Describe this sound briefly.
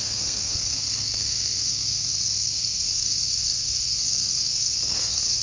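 Steady high-pitched insect chorus, with a faint low hum underneath.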